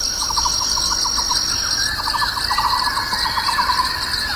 Morning at the roadside in the Bawangling Forest Reserve.
Recorded on Sony PCM-M10 with built-in microphones.
Changjiang Lizuzizhixian, Hainan Sheng, China, 4 April 2017, ~09:00